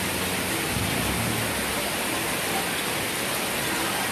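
Heavy rain pouring steadily onto wet pavement: a loud, even hiss with no let-up.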